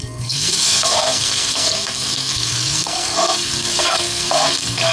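Chopped onion, garlic, ginger and green chillies hitting hot sunflower oil in a cast-iron wok: a sudden sizzle starts about a quarter second in and keeps frying steadily, with short scrapes and taps of the pieces being pushed into the pan.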